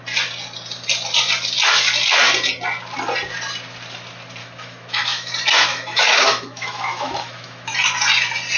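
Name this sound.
card pack wrapper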